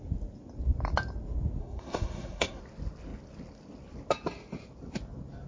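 Metal cookware being handled: a pot and its lid clink and tap about half a dozen times, one knock near the start ringing briefly, over a low background rumble.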